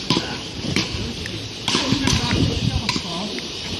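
Paddle rackets striking a small ball in a rally: about six sharp clacks at uneven spacing, roughly one every half second to a second.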